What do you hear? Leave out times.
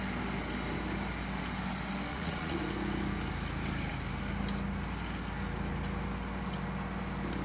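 Remote-controlled stump grinder's engine running steadily at working speed as its cutting wheel grinds down a tree stump, a constant hum under a rough, even grinding noise.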